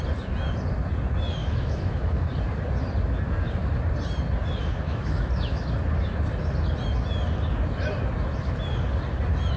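Small birds chirping in short, high calls, several at a time and repeating irregularly, over a steady low rumble.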